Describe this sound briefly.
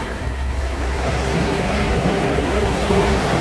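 Small sea waves breaking and washing up a beach.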